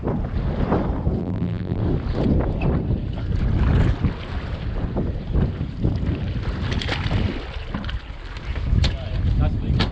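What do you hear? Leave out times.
Strong wind buffeting the microphone on a small boat on choppy sea, a loud steady rumble.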